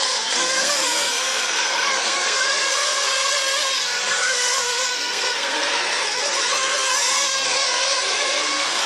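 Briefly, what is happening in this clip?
Several 1/8-scale RC off-road buggies' small nitro engines revving hard, their many overlapping high-pitched whines rising and falling continuously as the cars accelerate and brake around the track.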